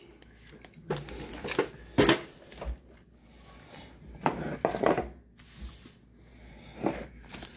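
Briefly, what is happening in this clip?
A paper seasoning packet crinkling and tearing as it is handled and torn open.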